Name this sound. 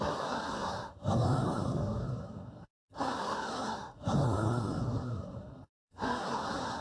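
breathing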